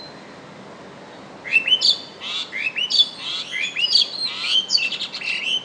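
Pied myna (Asian pied starling) calls: a quick run of rising whistled notes mixed with clicks. They start a little under two seconds in and last about four seconds.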